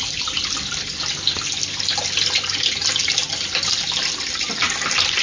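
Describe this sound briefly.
Hot water pillar tap running a steady stream into a stainless steel kitchen sink, splashing onto the dishes in it. The tap flows freely, a sign that the air lock in the hot water pipework has been cleared.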